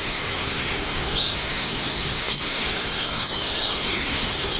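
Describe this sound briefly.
Outdoor forest ambience: a steady high-pitched insect drone.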